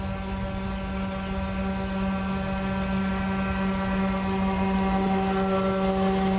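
Radio-controlled 1:40 scale Fjellstrand Flying Cat catamaran ferry model under way, its motor drive giving a steady droning hum at one pitch that grows louder as the boat approaches.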